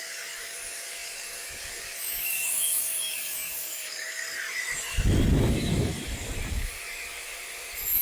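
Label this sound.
angle grinder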